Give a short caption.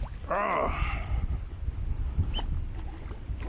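A hooked sheepshead splashing at the water's surface as it is netted beside a kayak, over steady wind rumble on the microphone.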